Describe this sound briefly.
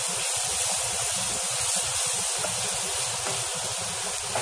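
Grated carrot, onion and green chilli sizzling in oil in a nonstick pan as a spatula stirs them: a steady hiss with a few light scrapes of the spatula.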